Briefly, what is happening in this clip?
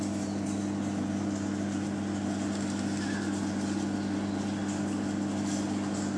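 Reef aquarium pumps running: a steady low electrical hum over a faint even hiss of moving water, with a few small ticks.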